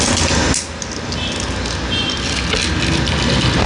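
Crinkling and clicking of a small plastic packet of 6 mm airsoft BB pellets being torn open and handled by fingers: dense crackling for under a second, then quieter rustling with a few sharp clicks, the loudest near the end.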